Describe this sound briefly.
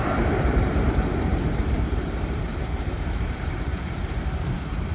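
Jet airliner's engines at takeoff power, a low rumble that fades steadily as the plane climbs away.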